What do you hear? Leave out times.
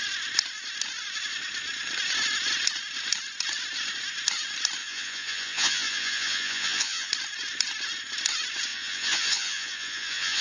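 Motorized toy train running: a steady high motor whir with frequent irregular clicks and rattles from the wheels and plastic track.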